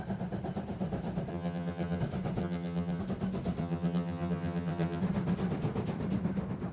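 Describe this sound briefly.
Steam locomotive 01 519 working hard uphill with a passenger train, its exhaust beats growing steadily louder as it approaches.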